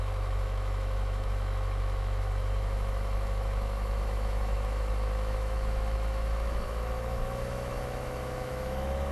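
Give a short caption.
Skoda Octavia 1.9 TDI's four-cylinder turbodiesel engine running as the car drives.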